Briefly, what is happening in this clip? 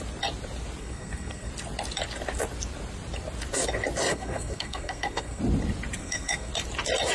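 Close-up mouth sounds of eating noodles: short wet slurps and chewing smacks that come in scattered clusters with quieter stretches between.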